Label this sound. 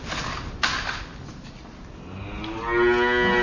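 cow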